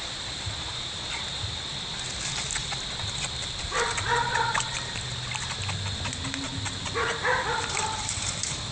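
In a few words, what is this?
animal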